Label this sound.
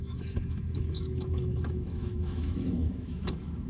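hand tools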